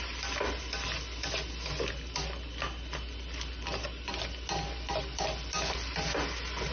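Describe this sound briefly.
Sliced bitter melon and garlic sizzling in oil in a stone-coated nonstick frying pan while wooden chopsticks stir and toss it, tapping and scraping against the pan at irregular moments.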